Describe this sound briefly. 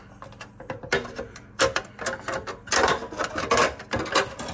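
A NAS drive backplane board being worked loose and slid out of its sheet-metal drive cage.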